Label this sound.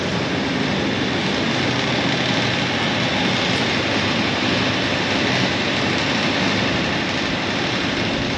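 chainsaw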